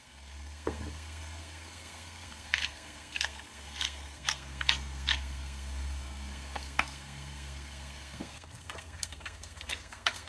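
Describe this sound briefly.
Kitchen cooking sounds: scattered clinks and knocks of utensils against frying pans and dishes.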